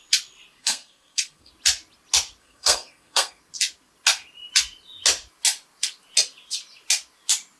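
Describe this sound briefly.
Stone pestle pounding green chillies in a stone mortar.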